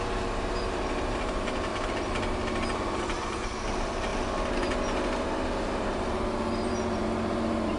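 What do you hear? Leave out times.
MSRTC bus engine running steadily with road noise while under way.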